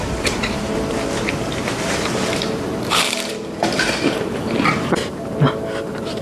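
Eating noises: sharp clicks of a fork and spoon against a ceramic plate, with slurping of instant noodles and chewing. There is one louder noisy burst about three seconds in.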